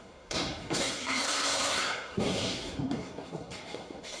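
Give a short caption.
Metal workshop stands being handled and shifted about: several scrapes and knocks.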